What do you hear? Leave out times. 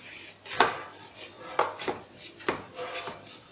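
Sheets of phyllo (gullash) dough being laid into a greased metal baking tray and pressed flat by hand. Sharp knocks and clatters of the metal tray are scattered throughout.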